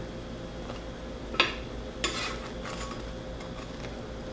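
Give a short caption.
A knife and bread being handled on a steel flat-top griddle plate.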